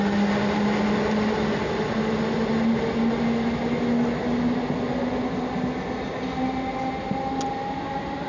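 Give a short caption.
Electric multiple-unit passenger train pulling away: its traction motors whine in several tones that rise slowly in pitch, fading as the train draws off into the distance.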